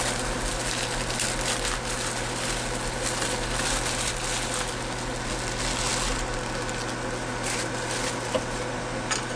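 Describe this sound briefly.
Portable induction cooktop running with a steady hum while a steel pot of water heats and boils.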